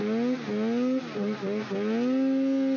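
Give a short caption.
Snowmobile engine revving up and down over and over as the throttle is worked.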